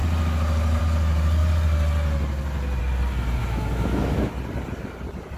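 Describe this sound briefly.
Heavy diesel earthmoving machinery at work.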